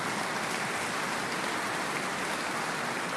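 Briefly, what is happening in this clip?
Audience applauding steadily, the clapping even and unbroken.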